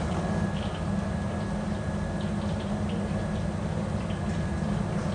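Steady low hum of kitchen machinery with faint scattered clicks and a little liquid bubbling from the cooking.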